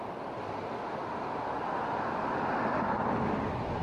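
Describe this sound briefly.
A vehicle passing by.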